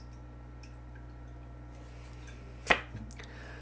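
A single sharp click about three seconds in, followed by a couple of faint ticks, as a playing-card-sized oracle card is picked up from the deck. A low steady hum sits underneath throughout.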